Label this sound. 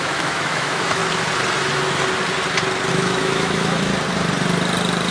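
motorcycle engine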